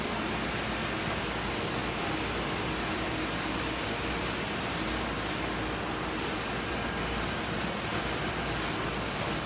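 Komori Lithrone LS640 sheetfed offset printing press running steadily: an even whirring rush with a faint low hum underneath.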